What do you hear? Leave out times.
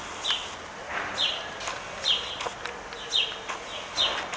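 Small birds chirping.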